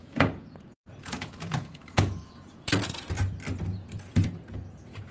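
Handling noise: irregular clicks, knocks and rustles, with a denser run of clicks a little past halfway, as hands work around the washing machine's door.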